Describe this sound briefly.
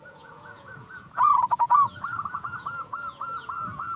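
Zebra dove (perkutut) singing: repeated phrases of quick, rolling staccato coos, a few of them much louder than the rest.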